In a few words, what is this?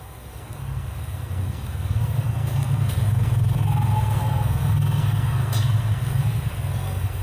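vehicle engine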